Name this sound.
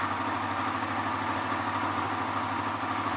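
motorcycle engine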